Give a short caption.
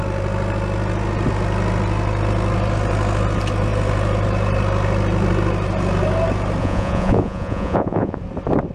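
John Deere 310SE backhoe loader's 4.5-litre four-cylinder turbo diesel running as the machine is driven, its engine speed rising and falling a few times.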